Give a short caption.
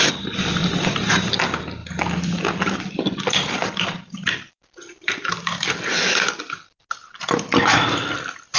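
Close-up chewing and crunching of a man eating chicken curry with roti, with many small mouth clicks and bites.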